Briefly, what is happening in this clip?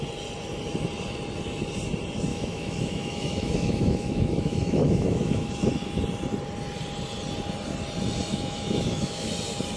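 Steady aircraft engine noise: a constant rumbling drone with a single high whine held at one pitch.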